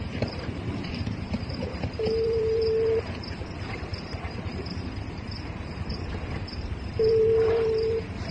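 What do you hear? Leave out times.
Telephone ringback tone.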